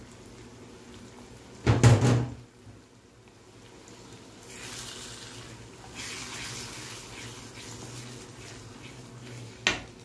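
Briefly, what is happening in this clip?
Food frying and sizzling in a nonstick frying pan while a wooden spatula stirs and scrapes, with about five sharp clatters of utensils against the pan.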